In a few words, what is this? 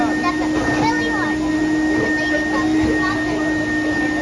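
stuffing machine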